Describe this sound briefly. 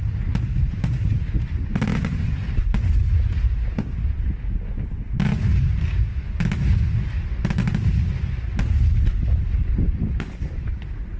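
Daytime aerial fireworks.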